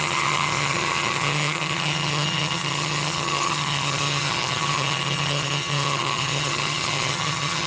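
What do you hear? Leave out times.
Three-motor horizontal glass beveling machine running steadily: a low electric motor hum that swells slightly, with the wash of coolant water over the wheels and brushes.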